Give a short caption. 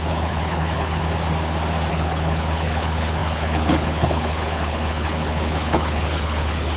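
A rigid inflatable boat's outboard motor running steadily under way, a constant low hum, over the rush of water and wind.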